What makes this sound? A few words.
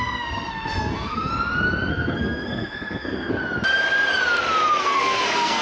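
emergency siren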